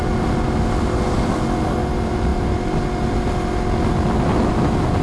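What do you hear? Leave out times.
Yamaha R1 sportbike's inline-four engine running at a steady speed while cruising, its engine note held at one pitch over a dense rush of road and wind noise.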